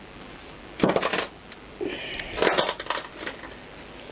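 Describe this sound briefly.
Metal clanks and scraping as a Honda CBR1000F engine is turned over by hand on the floor.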